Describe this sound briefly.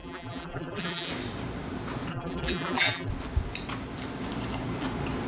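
Wooden chopsticks and a metal spoon tapping and clinking against ceramic bowls and dishes during a meal.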